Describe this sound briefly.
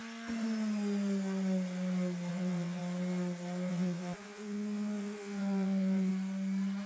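Corded electric palm sander running on a plywood boat hull, a steady motor hum whose pitch sags and recovers as it is pressed into the wood, with a few abrupt jumps in pitch and level. The hull is being roughed up so the epoxy and fibreglass will take.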